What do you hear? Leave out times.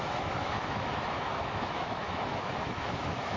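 Passenger train running at speed, heard from an open coach window: the steady rolling noise of the wheels on the track mixed with wind rushing over the microphone.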